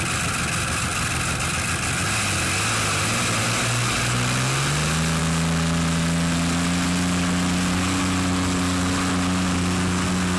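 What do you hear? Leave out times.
Modified pulling tractor's engine running loud and steady.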